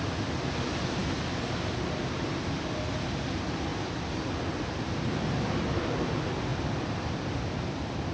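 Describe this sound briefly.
Strong wind blowing as a steady deep rush, swelling slightly a couple of times.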